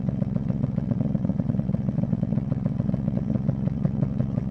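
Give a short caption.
Motorcycle engine idling steadily with an even, regular beat.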